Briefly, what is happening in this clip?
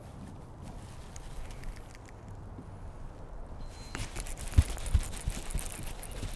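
Wind buffeting the microphone of a chest-mounted camera, with water sloshing at the boat and rustling of clothing and gear.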